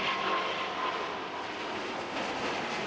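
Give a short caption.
Boeing 777-200 jet airliner's twin turbofan engines running.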